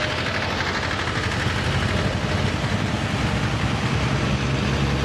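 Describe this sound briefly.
Vintage tractor engines chugging steadily as a line of old tractors drives past one after another, climbing a slope.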